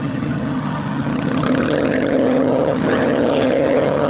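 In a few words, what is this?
motorcycle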